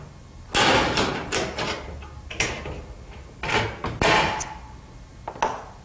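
Hand tin snips cutting through the lock rib of a steel roofing panel: a run of sharp metallic snips, unevenly spaced, with short pauses between cuts.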